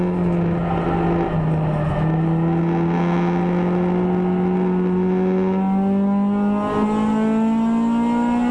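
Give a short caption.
Race car's engine heard from inside the caged, stripped cabin under race driving.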